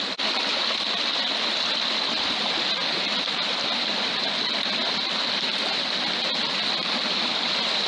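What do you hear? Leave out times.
Shallow stream rushing over stones, with small waterfalls pouring from a culvert.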